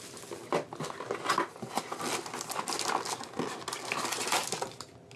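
Plastic shrink wrap crinkling and tearing as it is stripped off a sealed box of hockey cards, with sharp crackles. It quietens about four and a half seconds in as the cardboard flap is opened and the wrapped packs are lifted out.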